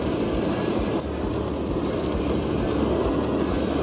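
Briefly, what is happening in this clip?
Handheld kitchen blowtorch flame burning steadily as it sears a whole mentaiko roe.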